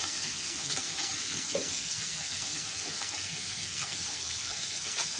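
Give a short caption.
Water swishing faintly as rice is rinsed by hand in an aluminium pot, over a steady hiss.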